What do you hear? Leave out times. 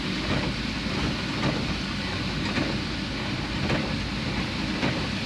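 Heavy rain heard from a moving vehicle: a steady rain hiss over a low rumble of the vehicle and its tyres on the wet road, dotted with many small raindrop taps.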